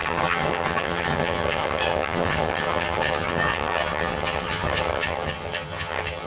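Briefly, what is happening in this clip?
Foster steam traction engine moving slowly, a regular run of sharp exhaust chuffs with the clatter of its motion and gearing.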